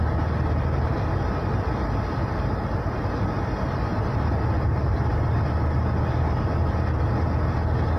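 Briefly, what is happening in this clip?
Steady road and engine noise of a car driving at speed.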